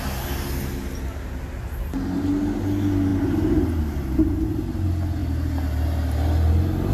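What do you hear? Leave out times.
Supercar engines accelerating away, a Lamborghini Huracán and a Ferrari together.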